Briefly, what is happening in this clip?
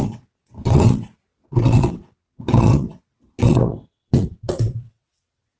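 Large tailor's shears cutting through folded denim.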